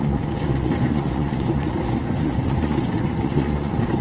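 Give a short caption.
Garment steamer heating up with the water inside starting to bubble: a steady low hum.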